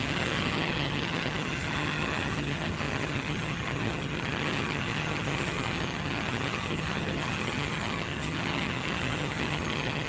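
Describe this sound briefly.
Florida East Coast Railway intermodal freight cars, stacked containers and trailers on flatcars, rolling past at speed. Their steel wheels make a steady, loud noise on the rails that runs without a break.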